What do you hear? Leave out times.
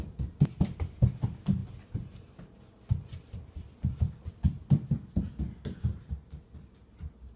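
Small child's footsteps running on a hardwood floor.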